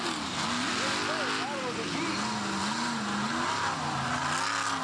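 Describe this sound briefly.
Off-road race truck engines running loud.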